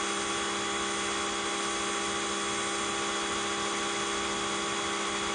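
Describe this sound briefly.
Electric pressure washer running steadily: the motor and pump hum on an unchanging pitch under the hiss of the high-pressure spray hitting concrete.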